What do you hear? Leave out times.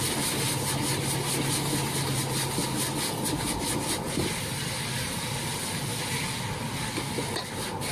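Metal ladle and spatula scraping and tossing noodles in a steel wok over a gas flame, in rapid continuous strokes with some sizzling. A handful of louder knocks stand out where the ladle strikes the wok.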